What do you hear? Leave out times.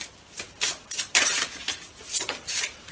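Tarot cards being shuffled and handled: a series of short, crisp papery card sounds at irregular intervals.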